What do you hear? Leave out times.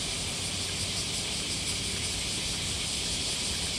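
A dense, steady chorus of buzzing insects, over the low rumble of a 2000-series diesel express train's engines pulling slowly away.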